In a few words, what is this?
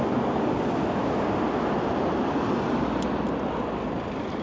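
wind and traffic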